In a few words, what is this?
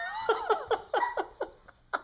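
balloon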